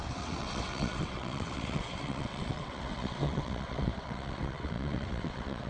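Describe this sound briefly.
Wind buffeting the microphone in a low, fluttering rumble over the noise of cars driving past on the road.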